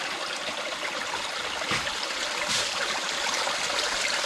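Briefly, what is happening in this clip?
Steady rush of flowing water, like a forest stream.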